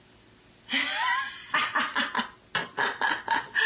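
A woman laughing. About a second in comes one voiced sound that rises and falls in pitch, then a run of quick, breathy laughs, about four a second.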